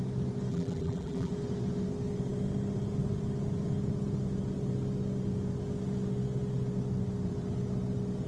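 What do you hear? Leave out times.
Single-engine light aircraft's propeller engine droning steadily inside the cockpit during approach and landing.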